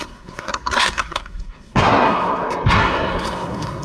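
A few sharp clicks around a second in, then two gunshots about a second apart, each followed by a long fading echo.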